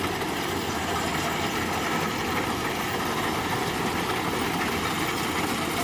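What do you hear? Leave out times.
Maxxi Bimo Xtreme rice combine harvester running steadily at working speed as it cuts and threshes rice: a constant engine drone with a steady hum over the machinery's rumble.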